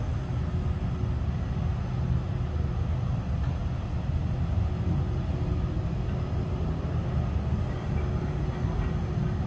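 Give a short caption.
Steady low roar of a hot-glass studio's gas-fired furnace, with a large floor fan running, unchanging throughout as glass is gathered from the open furnace.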